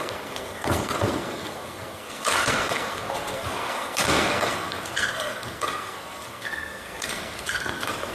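Badminton rackets striking a shuttlecock in a doubles rally: about six sharp cracks, roughly one every second and a half, each ringing briefly in a large hall. Court shoes squeak briefly between shots.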